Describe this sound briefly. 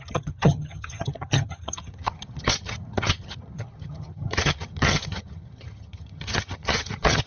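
Hands squeezing, pressing and stretching slime, giving quick clusters of sticky crackles and pops from trapped air.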